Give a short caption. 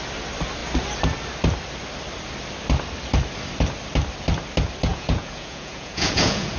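A series of sharp knocks, like hammer strikes: three, a pause.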